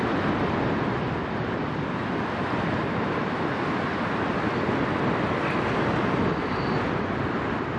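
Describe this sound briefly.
Steady rushing rumble of road traffic on the bridge overhead, mixed with the low drone of the passing CSL Welland bulk carrier.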